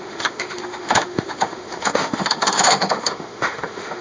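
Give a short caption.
Light, irregular clicking and tapping of small metal bracelet hardware (a ring, clip and shackle) handled between the fingers.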